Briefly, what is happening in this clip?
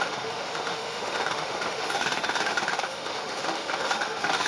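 Inside a Volvo Olympian double-decker bus on the move: the engine runs under a loud, fast rattling of the body panels and windows.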